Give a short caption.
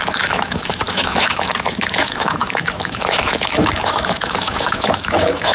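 Corgi puppy eating dry kibble from a bowl: a steady run of small crisp crunches and clicks as the pieces are bitten and knocked about.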